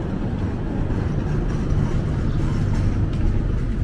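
Steady low rumble of urban background noise.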